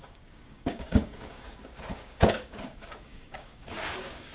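Handling noise from a hard carrying case being moved and closed up: a few sharp knocks about one second and two and a half seconds in, with rustling and soft scraping between.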